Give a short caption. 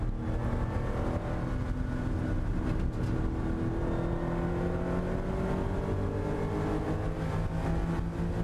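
Porsche 911 SC race car's air-cooled 3.0-litre flat-six under hard acceleration, heard from inside the cabin, the revs rising again and again through the gear changes.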